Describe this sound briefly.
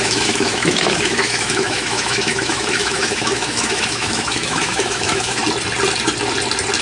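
Water running steadily through a koi pond filter box packed with oyster shells, with a few sharp clicks as the shells are moved by hand.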